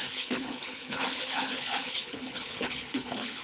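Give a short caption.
Wet onion-tomato masala sizzling and bubbling in a non-stick kadhai as a wooden spatula stirs it, with scattered taps and scrapes of the spatula against the pan.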